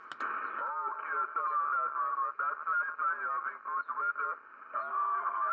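A distant station's voice received on a Yaesu FT-840 HF transceiver's speaker: thin, narrow-band single-sideband speech over steady band hiss, after a brief click at the start.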